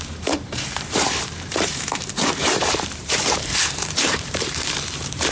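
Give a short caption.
Fluffy, sizzly butter slime squished, folded and stretched by hand, giving irregular sticky pops and crackles as it is pressed.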